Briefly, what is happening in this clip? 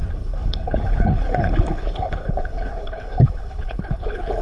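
Water sloshing and gurgling around an action camera in its waterproof housing at the waterline of a kayak.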